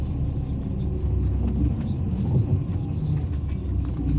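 Bus engine rumbling low and steady, heard from inside the passenger cabin.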